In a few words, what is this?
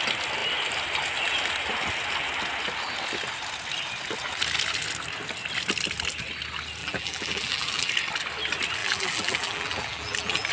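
running water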